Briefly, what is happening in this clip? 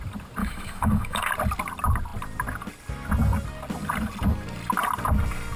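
A kayak being paddled: water lapping at the hull.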